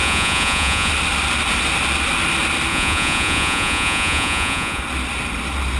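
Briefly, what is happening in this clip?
Kreidler two-stroke moped engine running at a steady cruising speed, with wind noise over the microphone.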